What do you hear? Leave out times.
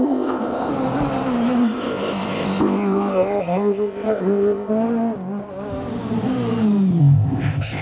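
Peugeot 306 Maxi rally cars' naturally aspirated four-cylinder engines revving hard. The pitch climbs and drops again and again as the cars accelerate and slow for corners.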